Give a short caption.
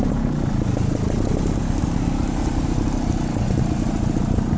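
Trials motorcycle engine running at low revs down a steep descent.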